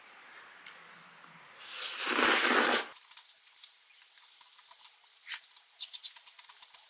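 A person slurping up a mouthful of spicy bibim-guksu noodles about one and a half seconds in, a loud slurp lasting about a second, followed by soft, irregular chewing and mouth clicks.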